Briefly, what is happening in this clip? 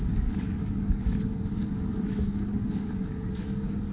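A van engine idling, a steady low hum with a few fixed pitches that changes little.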